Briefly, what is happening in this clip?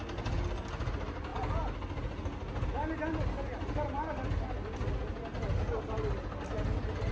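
Diesel engine of an ACE 14XW mobile crane running steadily under a hubbub of many voices.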